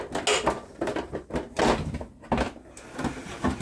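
Plastic rear housing of an Apple 17-inch CRT monitor being handled and lifted off, with a few sharp plastic clacks and knocks.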